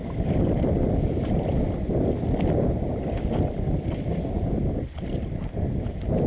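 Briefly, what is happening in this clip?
Muffled sloshing and splashing of shallow river water right at a GoPro in its waterproof housing, as someone wades upstream with the camera held low.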